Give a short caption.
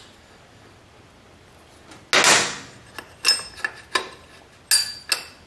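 Metal clinks and knocks of steel bolts and suspension links being worked out of a motorcycle's rear shock linkage by hand: a string of separate sharp taps, some ringing briefly.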